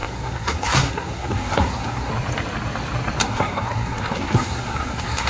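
A pan of ramen boiling, a steady low rumble with scattered pops, and a few sharp clicks as the noodles are stirred with chopsticks and a wooden ladle; the sharpest click comes a little under two seconds in.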